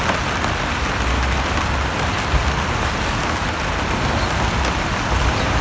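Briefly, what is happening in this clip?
Steady rain falling, drops pattering on a puddle and wet pavement.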